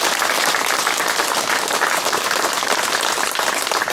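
Crowd applauding with many hands clapping at once, a dense, steady patter.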